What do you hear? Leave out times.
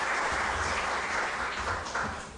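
A crowd applauding.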